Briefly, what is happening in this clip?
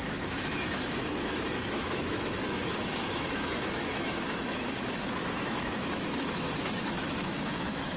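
Union Pacific freight train cars rolling past, a loud steady noise of steel wheels on the rails with clickety-clack and a faint high wheel squeal now and then.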